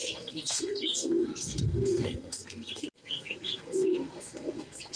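Domestic pigeons cooing softly in several short phrases, with a few faint higher chirps.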